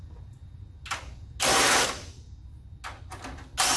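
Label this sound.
cordless drill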